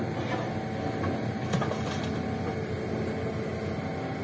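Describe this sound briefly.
Diesel engines of a tracked excavator and a dump truck running steadily, while the excavator's bucket tips red rocky soil into the truck's steel tipper bed.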